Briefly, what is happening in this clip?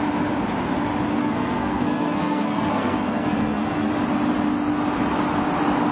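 Railway locomotive running close by: a steady mechanical drone with two held low tones.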